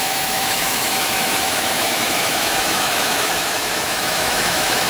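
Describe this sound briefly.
Steady noise of an L-39 Albatros jet trainer in flight, heard inside the cockpit: its single turbofan engine and rushing air.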